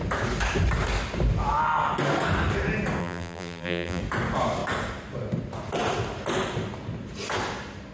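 Table tennis rally: the celluloid-style ball clicking sharply off the rubber bats and bouncing on the table, a quick run of pings with a short lull late on.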